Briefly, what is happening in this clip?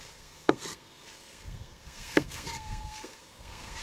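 Chef's knife halving cherry tomatoes on a wooden cutting board.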